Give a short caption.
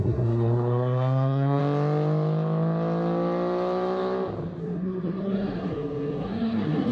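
Turbocharged three-rotor rotary engine with a big street port, in a Mazda RX-7, untuned and on low boost.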